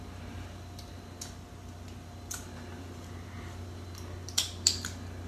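Small, sharp clicks and ticks of fingers handling a disassembled Kindle's frame and circuit board, working at its parts and connectors. The clicks come a few at a time at irregular intervals, the loudest two close together about four and a half seconds in.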